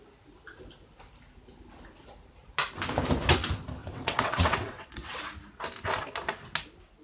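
Rustling and clicking handling noise as hands move and hold a small puppy on a cloth-covered table, in a dense run of bursts from about two and a half seconds in until about six and a half seconds in.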